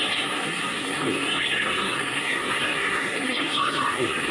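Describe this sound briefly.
A steady rush like running water.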